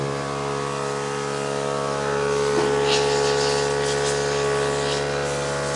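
Small portable air compressor, rated to only 4 bar, starting up and running with a steady motor hum. From about two and a half seconds in, short hisses of compressed air from its blow-gun nozzle join it.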